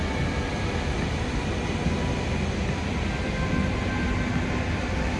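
Loud, steady rush of Dettifoss, a huge waterfall, with a deep rumble of heavy falling water and spray.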